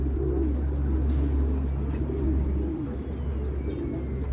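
A flock of domestic pigeons cooing, with many low calls overlapping, over a steady low rumble that weakens about three seconds in.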